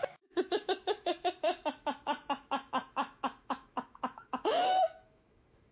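A long run of rapid, high-pitched laughter, about six short 'ha's a second, fading off and ending in a gasping in-breath about four and a half seconds in.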